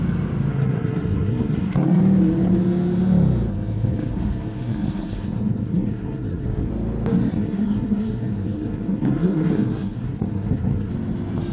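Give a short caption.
Sports car engines revving hard.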